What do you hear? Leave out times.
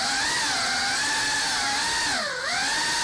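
GEPRC CineLog 35 cinewhoop's brushless motors and ducted props, heard close through the onboard camera's microphone: a loud buzzing whine that rises and falls in pitch with the throttle as the quad flies.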